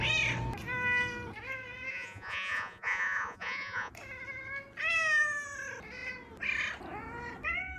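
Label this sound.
cat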